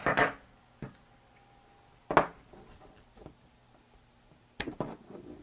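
A few sharp clicks and light clatters of small plastic and metal parts as the turntable is pried off the spindle motor shaft of a CD changer's disc mechanism. The loudest click comes about two and a half seconds in, and another sharp click with a short rattle near the end.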